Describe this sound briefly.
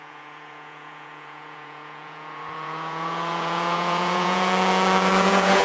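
Turbocharged Nissan Sentra B13 GA16DE four-cylinder engine pulling under acceleration. The revs climb slowly.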